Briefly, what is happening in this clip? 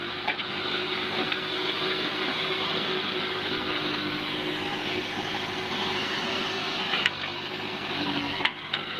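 Backhoe loader's diesel engine running steadily under working load, with a steady high tone running over the engine sound.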